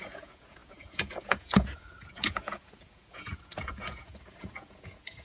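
Irregular clicks, taps and light rattles of car interior parts being handled: wiring harness connectors and plastic clips knocking against the metal dashboard frame as a piece is worked loose. The sharpest knocks come in a cluster between about one and two and a half seconds in.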